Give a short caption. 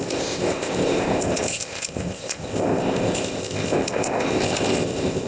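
Skis scraping over snow through quick turns in moguls.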